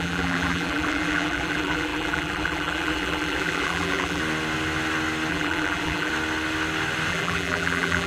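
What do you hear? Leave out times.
Airboat engine and propeller running steadily at travelling speed, loud and close.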